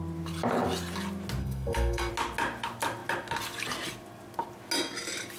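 A spoon stirring thick raspberry chia seed jam in a stainless steel saucepan, clinking and scraping against the pan. The strokes come in a quick run of sharp clinks, about four a second, in the middle.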